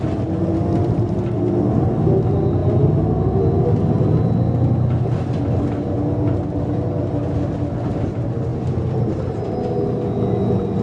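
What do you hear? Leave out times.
Cummins ISM diesel engine and Voith automatic transmission of a New Flyer D40LFR transit bus, heard from inside the passenger cabin while the bus is under way. The engine drone is steady, its pitch rising and falling slightly, over road noise with a few light knocks from the body.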